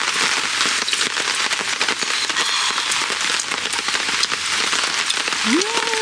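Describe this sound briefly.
Steady rain falling on the camp tarp overhead, a dense, even patter of small drops.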